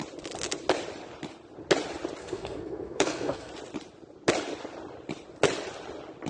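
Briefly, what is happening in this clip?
Aerial fireworks going off in quick succession.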